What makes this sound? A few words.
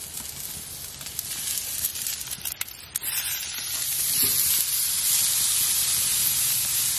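sizzling meat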